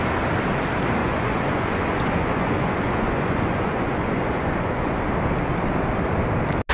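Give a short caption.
Steady rush of sea surf washing over a rocky reef flat, with some wind.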